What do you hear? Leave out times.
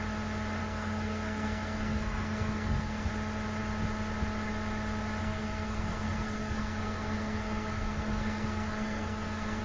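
Steady cabin hum of a Japanese superconducting maglev train cruising at about 500 km/h: several fixed tones over a low rumble.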